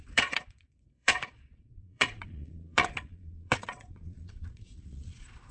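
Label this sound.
hatchet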